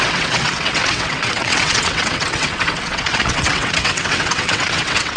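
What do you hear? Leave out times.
Bicycle rolling along a path, its tyres making a faint, continuous crackling over the surface.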